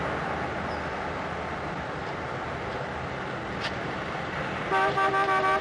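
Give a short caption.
A car horn sounds in quick runs of short toots.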